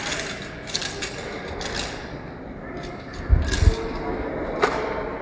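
Handling noise from a hand-held phone: rustling and small clicks, then two heavy thumps on the microphone just under three and a half seconds in as the phone is swung down, and a sharp click near the end.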